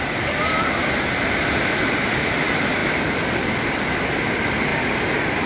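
Steady rushing noise of fast-flowing floodwater.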